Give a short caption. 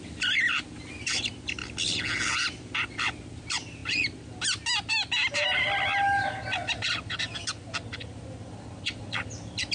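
Long-tailed shrike (cendet) singing: rapid runs of short, sharp, scratchy notes, broken by a few lower, fuller notes.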